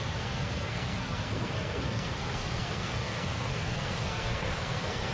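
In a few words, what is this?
waterfall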